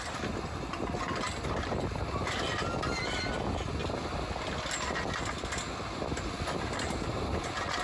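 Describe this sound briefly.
The engine of a Kershaw rail-mounted tie crane running, with scattered knocks and clanks as its grapple handles railroad ties.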